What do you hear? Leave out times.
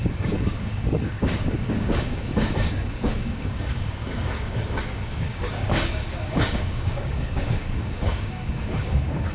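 Passenger train coach running at speed, its wheels clattering over rail joints and points with a steady rumble underneath.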